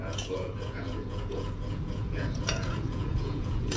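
Metal spoons scraping and clicking against plates and bowls while children eat, over a steady low hum.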